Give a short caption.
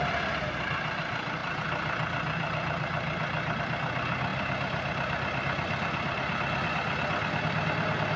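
Landini tractor's diesel engine running steadily under load, pulling a plough through dry ground.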